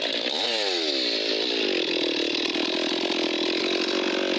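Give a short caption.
Mastermind-ported Stihl MS441 C-M two-stroke chainsaw with a square-ground chain, held at high revs while cutting through a thick log.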